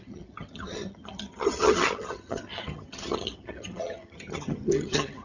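Chewing and biting of Maggi instant noodles eaten by hand, with fingers gathering noodles on a banana leaf; scattered soft clicks and rustles, the loudest a brief crunchy rustle about one and a half seconds in.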